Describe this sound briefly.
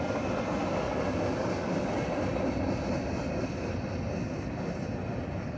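Freight cars of a Norfolk Southern mixed freight train rolling past at a grade crossing, a steady rumble with steel wheels clacking over the rails, heard from inside a car stopped at the crossing.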